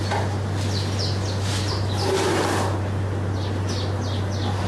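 Small birds chirping, two quick runs of short falling chirps, over a steady low hum, with a short breathy rush about halfway through.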